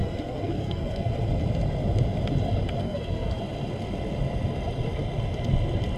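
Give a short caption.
Muffled underwater noise picked up through a GoPro's waterproof housing: a steady low rush of water with faint scattered clicks.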